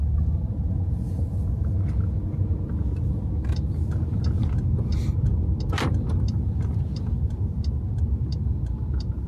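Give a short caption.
Car engine and tyre noise heard from inside the cabin while driving at low speed: a steady low rumble.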